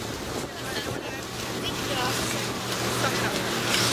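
Outdoor ambience of wind on the microphone, with a steady low hum and faint, distant voices chattering.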